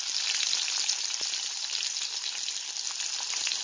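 Chopped onions sizzling in hot oil in a wok with cumin seeds, ginger-garlic and green chillies: a steady frying hiss with fine crackling pops.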